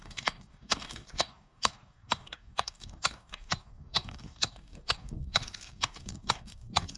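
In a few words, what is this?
knocking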